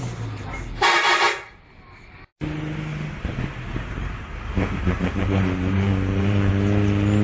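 Bus diesel engine running, cut through about a second in by a short, loud horn blast that fades away. After a brief dropout, a bus engine pulls on the road, its pitch rising from about five seconds in and then holding steady.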